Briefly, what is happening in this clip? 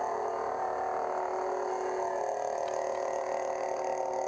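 Custom lightsaber's Petit Crouton 2.0 sound board playing its idle hum through the speaker in the hilt while the blade is lit: one steady, unbroken hum.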